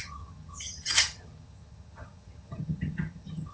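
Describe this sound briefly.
Screwdriver work on the wooden cabinet of a Polytron active speaker as its screws are taken out.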